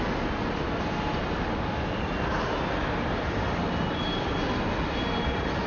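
Steady indoor shopping-mall ambience: a constant wash of low rumble and hiss under the glass roof. A faint high tone comes and goes about once a second in the second half.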